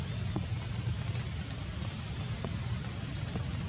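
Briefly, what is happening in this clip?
Steady low outdoor rumble, with scattered faint clicks and a few brief thin high tones.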